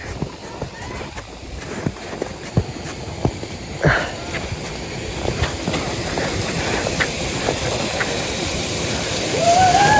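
Crunching of granular spring snow with scattered small knocks, then a steady sliding hiss that grows gradually louder through the second half as a person glissades down the snow chute on his backside toward the microphone.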